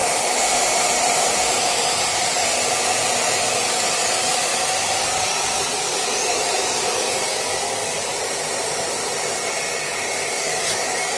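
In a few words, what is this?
hair dryer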